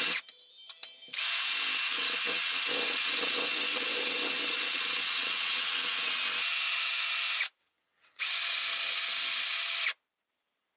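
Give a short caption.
Cordless drill spinning a wire cup brush against the metal housing of a vintage Black & Decker D520 drill, stripping the last of the paint. It makes a steady scrubbing hiss over the drill motor's whine.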